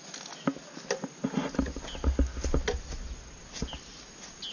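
Footsteps and rustling through dry grass and weeds: irregular crunches and ticks. A low rumble on the microphone comes in about halfway through.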